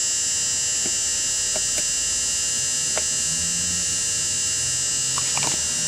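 Steady electrical hum with a high-pitched whine, a few faint clicks, and light knocks near the end.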